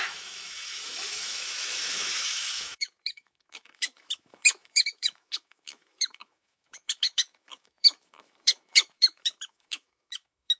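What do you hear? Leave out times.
Chinchilla squeaking in a rapid series of short calls.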